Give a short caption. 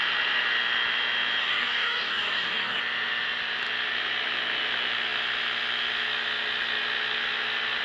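Paramotor engine and propeller running steadily in flight, a constant drone.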